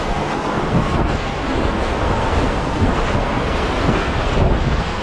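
Rushing whitewater rapids around an inflatable packraft, a steady noise with a heavy low rumble of wind buffeting the microphone.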